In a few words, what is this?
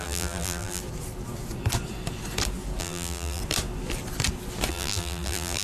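trading cards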